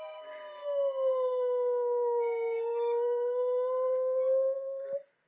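A dog howling one long note that gets louder about a second in, sags slightly in pitch through the middle and rises again, then cuts off about five seconds in.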